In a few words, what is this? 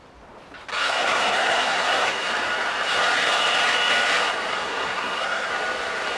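heat gun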